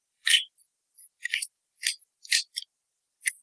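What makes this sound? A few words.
object handling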